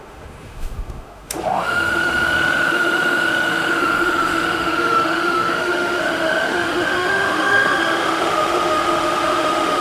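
Jet JTM-4VS vertical milling machine's 3-horsepower spindle motor starting about a second in. Its whine rises quickly to pitch, then the spindle runs smoothly and steadily, with a fainter tone drifting slowly up and back down partway through.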